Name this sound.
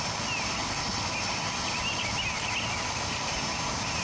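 bird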